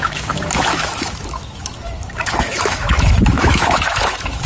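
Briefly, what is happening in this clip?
Dogs panting and scuffling close by, with many quick rustles and clicks.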